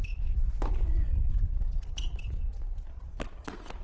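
Tennis match sound on a hard court: a few sharp tennis-ball knocks, one about a second in and two close together near the end, with brief shoe squeaks, over a steady low rumble.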